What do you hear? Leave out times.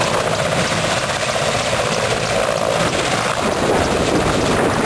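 Helicopter running nearby, a steady rotor chop over continuous engine noise.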